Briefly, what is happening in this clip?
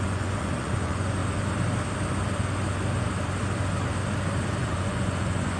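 Evektor light aircraft's piston engine and propeller droning steadily inside the cockpit, with wind noise.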